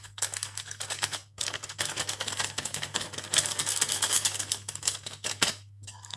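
Plastic sachet of custard powder crinkling and crackling in quick, dense ticks as it is shaken and tapped out over a ceramic bowl, dying away about a second before the end.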